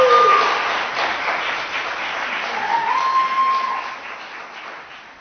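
Concert audience applauding at the end of a solo clarinet piece, with two long high calls from the crowd over the clapping, one at the start and one about two and a half seconds in. The applause dies away near the end.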